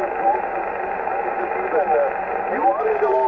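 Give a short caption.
A weak voice transmission from a distant station heard through an Icom transceiver's loudspeaker. Faint, barely readable speech sits under a steady hiss of band noise, squeezed into a narrow, tinny voice band. The signal is poor in this direction: a five-by-one report.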